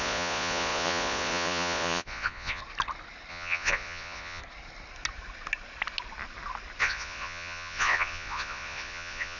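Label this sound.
stream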